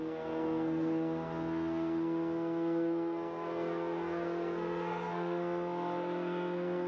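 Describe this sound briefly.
Classic Mini Cooper's four-cylinder engine held at full throttle on a chassis dynamometer. Its pitch climbs slowly through one long pull.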